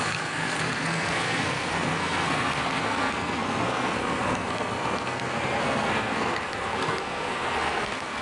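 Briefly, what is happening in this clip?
HO scale model freight train running past close by.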